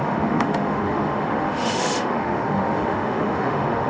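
A spoon clicks lightly against a plastic camping cup, and about two seconds in comes a short slurp of soup. Underneath is a steady background rush.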